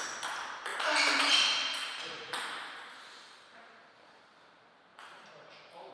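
Table tennis rally: the ball clicks sharply off rackets and table about twice a second, stopping about two and a half seconds in. A loud shout rises over the last strokes, and two faint ball bounces follow near the end.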